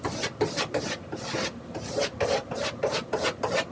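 A large vinyl wall decal being rubbed and smoothed onto the wall, a run of quick rasping strokes, about three a second, to press it flat without air bubbles.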